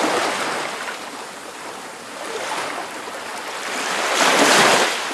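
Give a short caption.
Ocean waves.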